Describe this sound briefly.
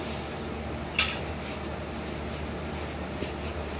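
Scattered light clicks and clinks of small metal parts being handled on a workbench, over a steady low hum.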